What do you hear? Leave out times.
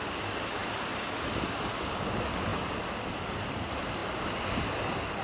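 Steady wind and surf noise at the water's edge, with wind rumbling on the microphone.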